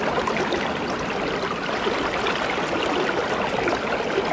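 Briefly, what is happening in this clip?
River water flowing steadily close by, a continuous rushing with small irregular splashes and trickles.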